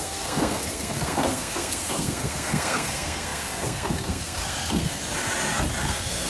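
WD Austerity 2-10-0 steam locomotive moving slowly, with a steady hiss of steam and soft exhaust beats about once a second.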